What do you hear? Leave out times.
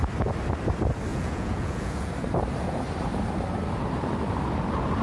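Wind buffeting the microphone on the deck of a moving cruise boat.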